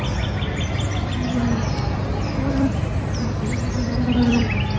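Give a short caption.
Honeybees buzzing over the open top bars of a hive, a steady hum with the louder drone of single bees flying close now and then. The colony is a queenless one being shown a caged queen, and it sounds unagitated, in keeping with bees that show little aggression toward her.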